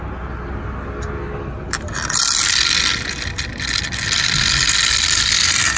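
Toy cars being handled: a rattling, scraping clatter of small hard pieces that starts about two seconds in and stops sharply near the end.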